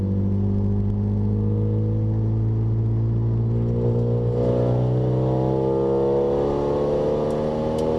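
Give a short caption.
Renault Mégane's engine heard from inside the cabin under hard acceleration.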